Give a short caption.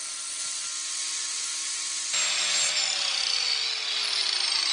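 Handheld angle grinder running steadily with its disc ground against the steel edge of a rebar hatchet, a steady motor hum under a harsh grinding hiss.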